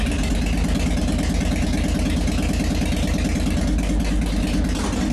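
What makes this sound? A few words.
motorcycle engine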